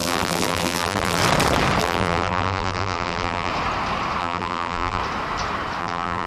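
Rumble of a 32-story hotel tower collapsing in an explosives implosion, dense with crackling debris noise, dying down about two seconds in to a lower rumble.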